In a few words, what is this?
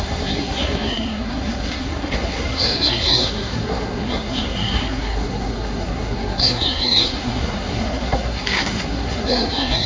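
bird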